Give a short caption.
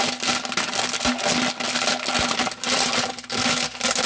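Plastic Jin Ramen instant-noodle packet and its seasoning sachets crinkling as they are handled and opened.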